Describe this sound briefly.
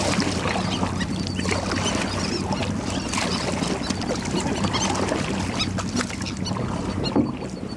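A colony of terns calling, many short shrill cries overlapping, over the steady hum of a boat's motor.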